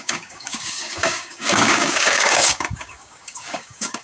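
Handling noise as a hive super is lifted and set back into the hive: several light knocks and clicks, with a scraping rustle about two seconds in.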